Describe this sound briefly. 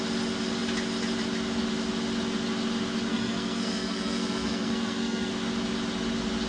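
Metal lathe running with its chuck spinning freely and no cut being taken, a steady hum with several constant tones.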